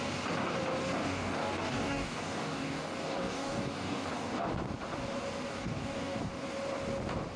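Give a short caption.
Tracked hydraulic excavator working: its diesel engine runs steadily with a held whine, under irregular clanks, scrapes and a few sharp knocks from the bucket and tracks.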